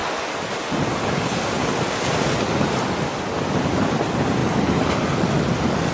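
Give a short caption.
Wind buffeting the microphone over the wash of sea waves.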